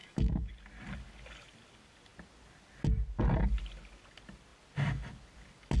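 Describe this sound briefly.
Canoe being paddled: paddle strokes slosh water.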